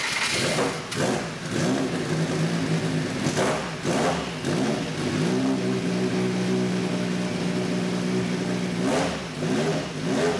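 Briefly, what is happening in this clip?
The #75 Nissan race car's twin-turbo V6 is started.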